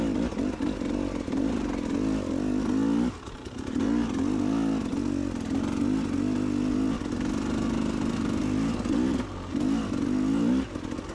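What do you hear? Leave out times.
KTM dirt bike engine under constantly changing throttle while riding rough single track, its pitch rising and falling.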